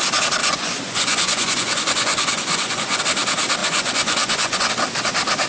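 Marker tip scribbling quickly back and forth on lined notebook paper, colouring in a letter: a fast, even run of faint scratchy strokes with a brief pause about half a second in.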